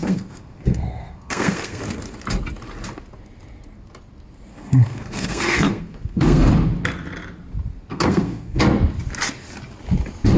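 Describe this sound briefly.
Irregular knocks, thuds and clatter of things being handled and moved about.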